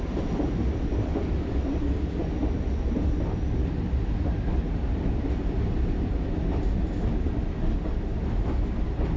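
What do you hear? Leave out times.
Alishan Forest Railway narrow-gauge train running steadily along the track, a continuous low rumble with scattered clicks and knocks from the wheels on the rails.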